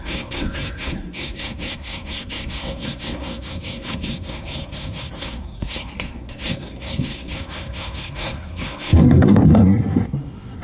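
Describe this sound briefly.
Tap water running steadily over vegetables in a plastic basket in a stainless-steel sink.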